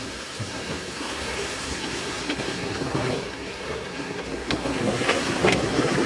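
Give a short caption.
Vintage electric tram and its trailer car approaching and passing close by, wheels rolling and clicking over rail joints and points, growing louder as the cars go past.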